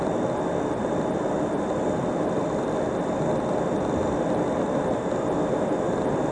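Steady road and engine noise of a car driving along a highway, with a faint high ticking about two or three times a second.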